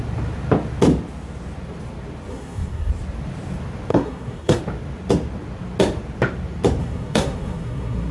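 Sharp wooden knocks of chess moves being played at the board, about nine in all: a pair about half a second in, then a quicker run through the second half.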